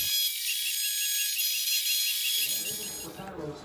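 Bridgeport vertical mill's endmill taking a light dry finishing cut in a cast iron Dana 60 axle housing: a steady high-pitched whine made of many tones, which stops about three and a half seconds in.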